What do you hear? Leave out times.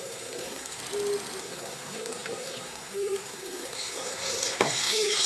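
A dove cooing: a low phrase of short coos that repeats over and over.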